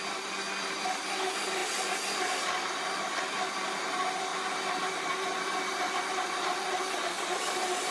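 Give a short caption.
Prestige Iris 750-watt mixer grinder running with its juicer jar, churning fruit into juice.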